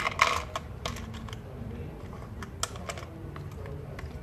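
Light plastic clicks and clatter of hands handling a toy vending machine and pulling a small plastic toy item out of its dispensing slot: a quick flurry of clicks in the first second, then scattered single clicks.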